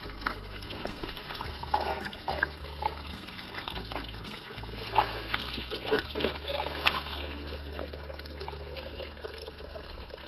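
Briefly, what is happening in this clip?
Engine coolant draining from the disconnected bottom radiator hose of a Peugeot 307, pouring and splashing steadily into a plastic bowl as the cooling system is drained.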